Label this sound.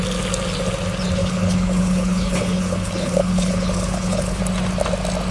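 samovar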